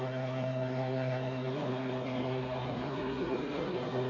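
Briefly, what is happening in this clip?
Stihl two-stroke handheld leaf blower running steadily, blowing air across fallen leaves.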